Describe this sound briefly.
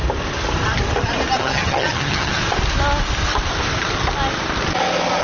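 Wooden bullock cart drawn by two zebu oxen rolling along a paved road: irregular knocking and clattering from the cart, over road traffic.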